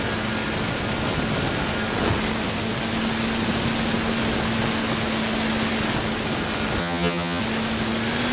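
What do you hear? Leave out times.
RC park flyer's electric motor and propeller running steadily in flight, picked up close by the onboard camera with wind rushing past.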